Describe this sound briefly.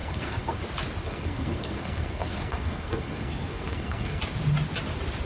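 Guinea pigs nibbling vegetables off a hanging wooden feeder: faint, scattered small clicks and crunches over near silence.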